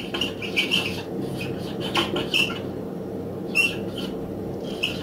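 Whiteboard marker squeaking against the board as letters are written: many short, faint, high squeaks, over a steady low hum.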